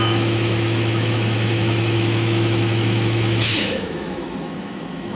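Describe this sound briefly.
CNC milling machine with a rotary fourth axis machining a brass part.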